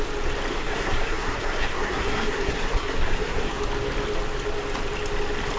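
Indoor swimming pool water splashing and sloshing steadily, with a constant hum underneath.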